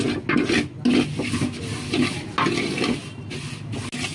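Wooden spatula stirring and scraping vermicelli as it fries in ghee in a metal pot, in irregular strokes with a sharper knock about halfway through.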